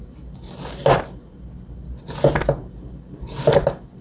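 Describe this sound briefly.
Kitchen knife slicing a Korean squash on a wooden cutting board, each cut ending in a sharp knock on the board.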